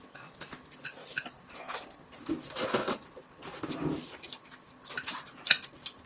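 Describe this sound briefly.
Table eating sounds: chopsticks and utensils clicking against bowls and plates, with noodles being slurped and chewed.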